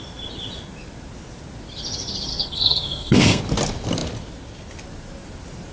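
Small birds chirp twice. Then a nail gun fires once, about three seconds in, with a sharp loud bang, followed by two fainter knocks.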